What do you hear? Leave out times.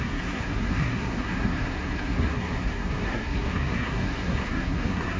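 Wind rumbling and buffeting on the microphone, a steady low roar.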